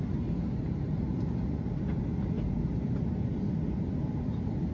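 Steady low rumble of an airliner's engines and airflow, heard from inside the cabin.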